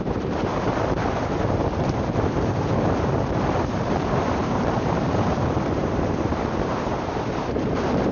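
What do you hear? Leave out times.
Wind buffeting the microphone on a boat under way, with a steady rush of water and hull noise beneath it.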